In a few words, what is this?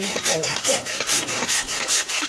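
coffee grinder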